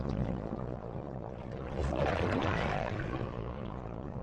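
Underwater ambience: a steady low rumble and water noise, with a rushing swell that builds and peaks about two and a half seconds in, then eases off.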